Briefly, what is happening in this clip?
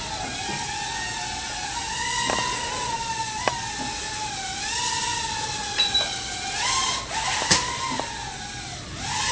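Blade Pico QX nano quadcopter in flight: a high-pitched whine from its four tiny motors and propellers, wavering up and down in pitch as the throttle changes. A few short clicks.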